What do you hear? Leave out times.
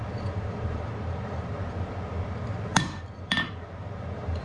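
Hand hammer striking a hot piece of reinforcement bar on the anvil, cutting it over the hardy.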